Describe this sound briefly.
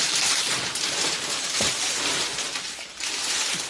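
Plastic saree packaging rustling and crinkling as the packets are handled.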